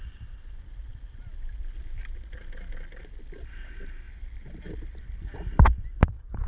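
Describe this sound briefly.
Underwater sound through an action camera's waterproof housing on a hand-held pole: a steady low rumble of moving water.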